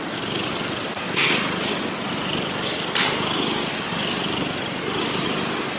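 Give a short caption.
Cat purring steadily and softly at close range.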